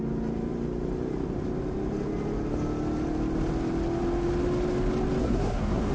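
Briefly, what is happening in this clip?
Performance car's V8 engine heard from inside the cabin under hard acceleration on a race track.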